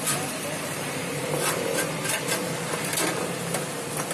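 Sheet-metal blower of a mini rice mill being fitted into its frame and duct by hand: scattered knocks and scraping of metal parts against each other, a few separate clicks. A steady low hum runs underneath.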